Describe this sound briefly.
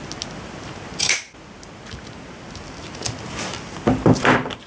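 Hands working jute twine and ribbons at a craft table: scattered soft rustles, snips and taps, with a few louder knocks.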